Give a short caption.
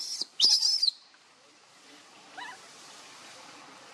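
Infant macaque screaming and squealing in rapid high-pitched series, over and over: the distress cries of a hungry baby being refused milk by its mother.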